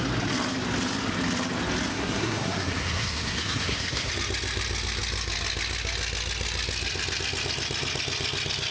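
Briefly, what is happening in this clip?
A late-1970s Pontiac Firebird's engine idling steadily.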